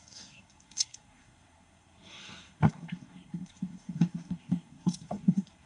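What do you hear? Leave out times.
Fishermen handling a cast net and picking out the catch by hand.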